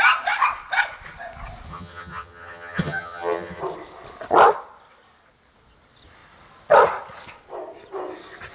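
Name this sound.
dog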